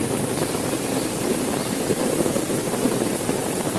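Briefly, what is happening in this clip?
Heavy rain falling steadily.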